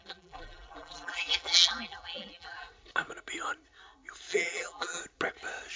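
Whispered speech close to the microphone: people talking in whispers to stay silent near a live broadcast.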